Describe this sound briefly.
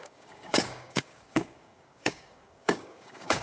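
Folding survival shovel thrown against a tree trunk, its metal blade hitting the wood in a rapid series of about nine sharp knocks.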